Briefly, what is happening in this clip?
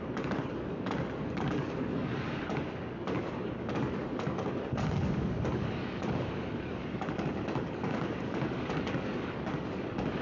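Many fireworks going off at once across a city: a near-continuous run of sharp bangs and crackles over a steady low rumble.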